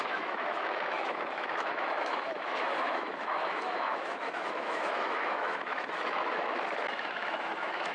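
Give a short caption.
UH-60J rescue helicopter hovering, with its rotors and turbines making a loud, steady noise throughout.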